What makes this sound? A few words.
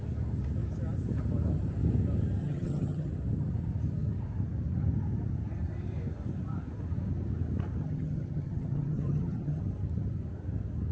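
wind noise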